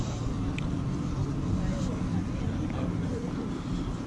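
Outdoor crowd ambience: a steady low rumble with faint, distant voices of passers-by.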